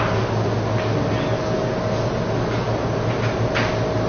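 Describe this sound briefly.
Steady low electrical hum with a thin steady tone above it and constant hiss, with a few faint clicks now and then.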